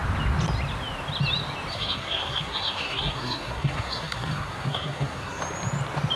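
Low rumble and irregular knocking of a light rail train in motion, with birds chirping over it in a rapid run of short rising and falling calls.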